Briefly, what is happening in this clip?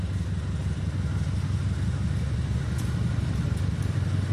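Diesel locomotive engine running with a steady low rumble, growing gradually louder.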